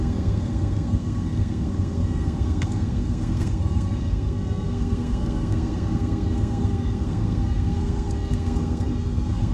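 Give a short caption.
Boeing 737-800's CFM56-7B turbofans at takeoff thrust, heard from inside the cabin during the takeoff roll: a steady engine whine over a heavy rumble of wheels and runway.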